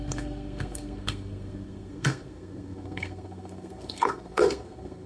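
Blue slime being squeezed by hand and pressed into a clear plastic cup: a handful of short, scattered wet squelches and clicks, the loudest two coming close together a little after four seconds in.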